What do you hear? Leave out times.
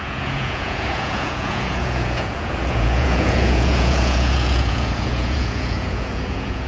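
An engine idling steadily while road traffic passes.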